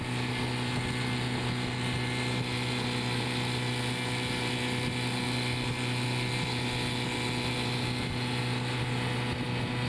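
Motorboat engine running steadily at cruising speed, with water rushing past the hull.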